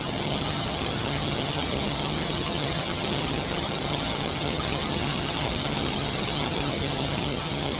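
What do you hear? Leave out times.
Steady rush of fast water pouring down a sloped channel, an unbroken noise without pauses or separate splashes standing out.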